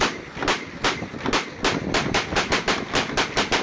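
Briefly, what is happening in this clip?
Gunfire from the firing line of an outdoor shooting range.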